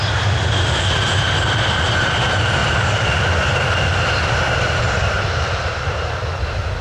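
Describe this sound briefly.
Shinkansen Type 923 'Doctor Yellow' inspection train passing at speed.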